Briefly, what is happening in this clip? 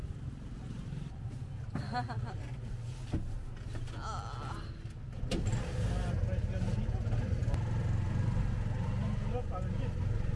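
Small motorcycle engine of a Philippine tricycle running steadily under way, heard from inside its sidecar.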